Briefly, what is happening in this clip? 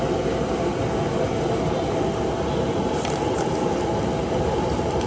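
Water at a rolling boil bubbling steadily in a pan over a gas burner.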